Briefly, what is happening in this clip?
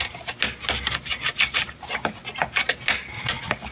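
Toothbrush scrubbing the inside of a car's throttle body: a quick run of scratchy brushing strokes and clicks.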